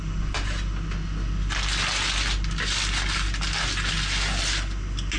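Pizza wheel rolling through a baked pizza, the crust crunching in a series of cutting strokes, the longest about two seconds in, over a low steady hum.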